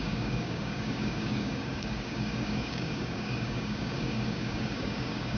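Steady low hum and hiss of background room noise, with one faint tick about one and a half seconds in.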